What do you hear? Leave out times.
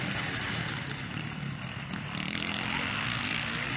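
Motocross dirt bike engines revving, their pitch rising and falling several times as the bikes ride the track.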